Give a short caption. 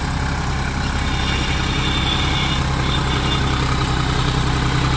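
John Deere 5050D tractor's three-cylinder diesel engine running under load as it pulls a tine cultivator through wet, muddy soil.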